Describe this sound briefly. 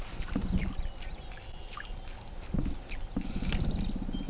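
Insects chirping in a steady, fast, even pulse, with faint scattered knocks and rumbles.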